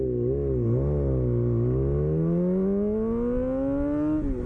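Sport motorcycle engine heard from the rider's seat: the revs waver as the throttle is worked coming out of a turn, then climb steadily under acceleration and drop sharply near the end at an upshift.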